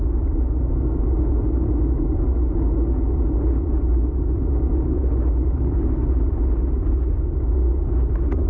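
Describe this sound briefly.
Steady, loud wind buffeting on the microphone of a handlebar-mounted camera on a road bike moving at speed, with a deep rumble from the tyres rolling on asphalt.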